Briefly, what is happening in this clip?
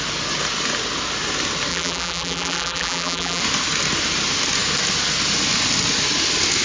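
N-gauge model train, a Microace Meitetsu KiHa 8000 series six-car set, running past on TOMIX superelevated track.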